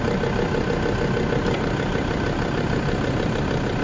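An engine idling steadily, an even drone with a fine rhythmic pulse.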